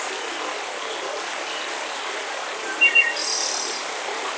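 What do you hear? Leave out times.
Steady rushing hiss of a waterfall.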